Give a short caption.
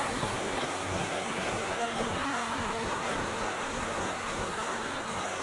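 Shallow mountain stream running over rocks, a steady rush of water that slowly fades, with brief high bird chirps.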